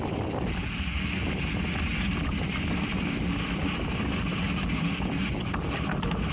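Steady wind buffeting the microphone over the low rumble of a mountain bike's tyres rolling along a dirt trail, with a few faint clicks near the end.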